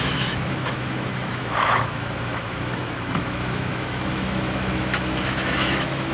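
Round file rasping across the cutters of a full-chisel chainsaw chain being hand-sharpened on a Stihl 661 C, a few short strokes with pauses between, the strongest about one and a half seconds in. A faint low hum runs underneath.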